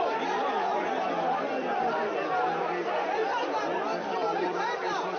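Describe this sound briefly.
Crowd chatter: many voices talking over one another in a steady babble, no single voice standing out.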